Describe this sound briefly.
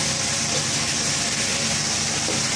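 Stir-fry in a steel wok: greens sizzling and steaming in hot oil over a gas wok burner running at high flame, a steady hiss with a low hum beneath. A metal ladle scrapes and knocks against the wok now and then.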